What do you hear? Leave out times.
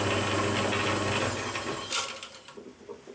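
Metal lathe starting up and running with a steady hum as a tool faces the rear of a small cast flywheel.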